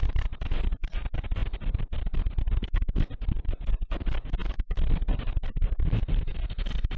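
Earthquake shaking picked up by a security camera's microphone: a loud, steady, distorted rumble and rattle that overloads the mic and keeps breaking up in brief dropouts.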